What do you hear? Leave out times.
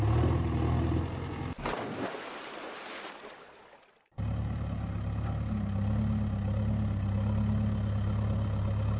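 Engine idling sound, a steady low hum, laid over the footage.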